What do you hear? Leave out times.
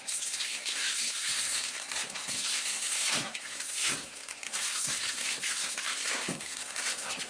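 Protective plastic film being peeled and crinkled off a 3D printer's clear plastic shell, an irregular crackling rustle with scattered knocks as the shell is handled and set down.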